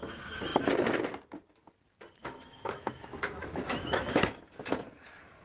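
Hard plastic carry case of a portable twin-burner butane stove being opened and handled. The lid squeaks as it is lifted, with clicks and knocks of plastic, then the metal stove knocks and clatters against the case as it is lifted out.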